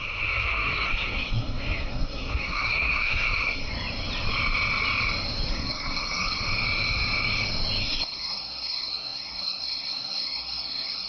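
Frogs croaking in a run of about five calls, each about a second long, over a steady high-pitched whine. A low rumble underneath stops about eight seconds in.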